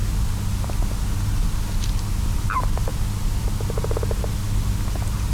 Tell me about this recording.
common frogs and common toads in a garden pond ... xlr sass on tripod to zoom h5 ... time edited extended unattended recording ...